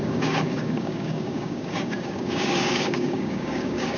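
Steamed, wilted banana leaf rustling faintly as it is rolled up by hand around a filling: a few short rustles, the longest about two and a half seconds in.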